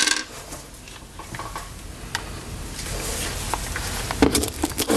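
Rustling and handling noises with scattered light clicks and knocks as tools are picked up and set down on a kitchen counter, with a louder clatter near the end. No drill motor is running.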